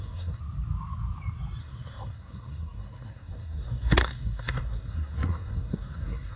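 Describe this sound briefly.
Steady drone of insects at a few high pitches throughout, over a low rumble, with scattered soft clicks and a few louder knocks.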